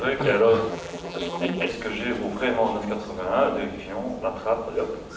Quartier du Biéreau, Ottignies-Louvain-la-Neuve, Belgique - A course of mechanic
A course of mechanic, in the huge auditoire called Croix du Sud.